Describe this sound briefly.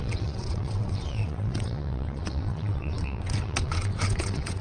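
Small birds chirping over a steady low rumble.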